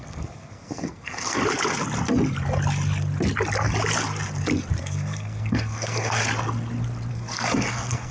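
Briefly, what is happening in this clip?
Kayak paddle strokes.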